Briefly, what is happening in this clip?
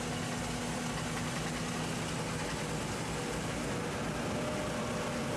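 John Deere T670i combine harvester running as it cuts wheat: a steady machine drone that grows louder as it comes closer.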